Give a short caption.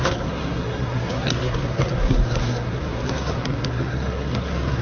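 Gloved hands handling and turning over a cardboard trading-card hobby box: light rustling with scattered sharp ticks and taps, over a steady low hum.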